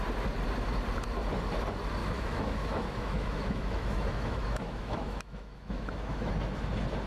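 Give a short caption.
Diesel engines of a CrossCountry Voyager multiple unit running with a steady hum as the train moves through the station.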